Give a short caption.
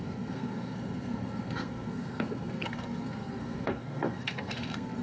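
A plastic wrapper rustling with clicks.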